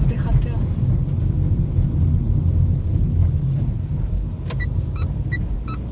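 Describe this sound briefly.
Road and engine rumble inside a moving car's cabin.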